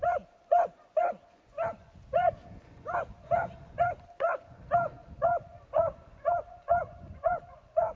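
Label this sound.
beagle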